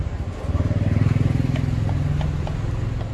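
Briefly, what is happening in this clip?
A motor vehicle passing.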